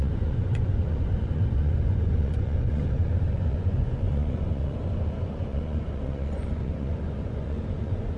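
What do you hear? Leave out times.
Steady low rumble of a car driving slowly, its engine and tyres heard from the moving vehicle.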